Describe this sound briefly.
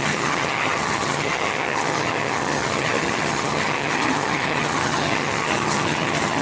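Twin ALCO diesel locomotives sounding three multi-tone horn blasts, each longer and louder than the last. After the third blast the train passes close by.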